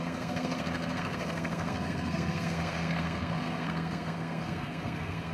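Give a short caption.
Bell 206B JetRanger helicopter lifting off.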